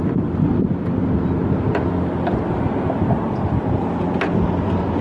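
Plastic push-type rivets on the top edge of a 2008 Cadillac SRX's front bumper cover being pried out with a flat screwdriver, giving sharp plastic clicks, the loudest about 1.5 and 4.2 seconds in, with a few lighter knocks near the start. A steady low hum runs underneath.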